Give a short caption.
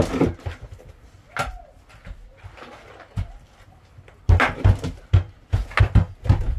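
Irregular knocks and clattering, in clusters with short quiet gaps.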